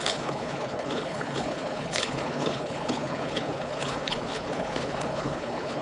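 A raw serrano pepper being bitten and chewed: quiet, irregular crisp crunches.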